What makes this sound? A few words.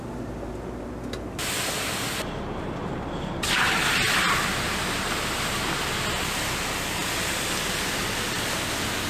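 sizzling meat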